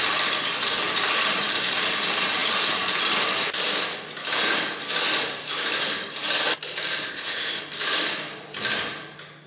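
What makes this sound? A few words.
machinery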